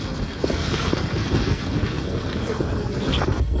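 Strong wind gusting against a tent, heard from inside it, with heavy wind rumble on the microphone. It cuts off abruptly near the end, where a shouted voice begins.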